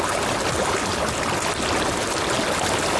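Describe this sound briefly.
Mountain stream cascading between boulders into a rock pool: a steady rush and splash of water.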